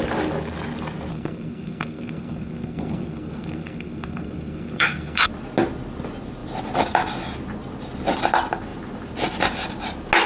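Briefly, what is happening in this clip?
A metal ladle stirs chicken feet in a stainless steel pot of soy broth, clinking against the pot now and then.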